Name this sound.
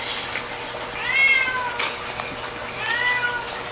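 cat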